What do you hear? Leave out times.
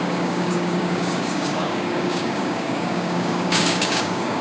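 Inside a Metro Cammell M-Train on the MTR Island Line.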